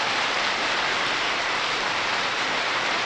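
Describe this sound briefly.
A concert audience applauding steadily, heard on an old radio broadcast recording.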